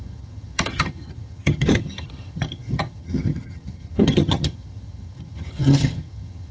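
A small metal vise being handled and set down on a wooden shelf: a few sharp knocks and clatters of metal on wood, a quick run of them about three and a half seconds in, then a brief scrape near the end.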